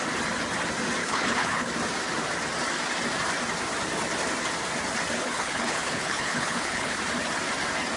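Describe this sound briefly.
Tractor-driven two-row potato combine harvester running: a steady, dense clatter of its steel-rod conveyors carrying potatoes and soil.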